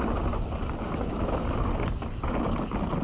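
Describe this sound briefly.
Canyon Torque CF 9 full-suspension mountain bike riding down a dirt trail: a steady rolling rumble from the tyres on dirt, broken by frequent clattering knocks from the bike over bumps.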